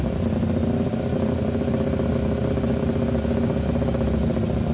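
Bored-up Yamaha R25 sportbike's 250cc parallel-twin engine running steadily at the drag-race start line, its note holding even with no rev rises.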